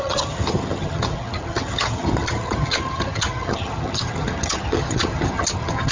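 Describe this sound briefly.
Close-up eating sounds of a person working through braised goose leg.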